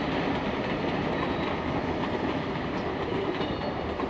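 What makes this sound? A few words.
train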